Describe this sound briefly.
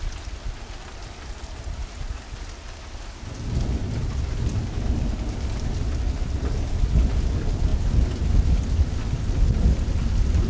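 Steady rain.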